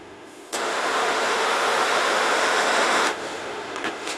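A click, then a steady hiss with no pitch for about two and a half seconds that cuts off sharply, followed by two light clicks near the end.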